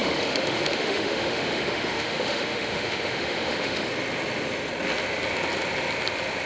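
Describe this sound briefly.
Motorcycle riding at speed, heard from a camera mounted on the bike.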